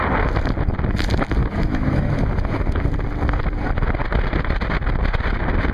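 Loud, steady wind buffeting the microphone on a banana boat being towed at speed across the sea.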